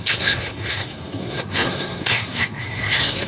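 Fingertips and nails scratching and rubbing across a wire mesh held in a red plastic frame, in quick irregular rasping strokes, as an ASMR trigger sound.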